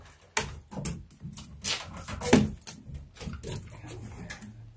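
Irregular clunks, knocks and scrapes of a sump pump and its PVC discharge pipe being handled and set down into a water-filled sump pit.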